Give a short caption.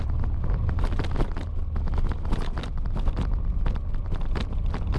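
Honda XL700V Transalp's V-twin engine running as the motorcycle rides a gravel track. A loud, heavy low rumble of wind buffeting the microphone covers it, with frequent knocks and rattles from the rough surface.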